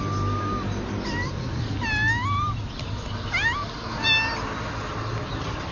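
Stray cats meowing for food, about five meows. The first is long and even, and a couple of the later ones rise in pitch. A steady low rumble runs underneath.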